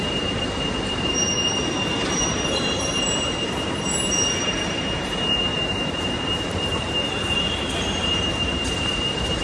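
Railway station ambience: a steady drone of trains idling in the station, with a constant high-pitched whine running through it.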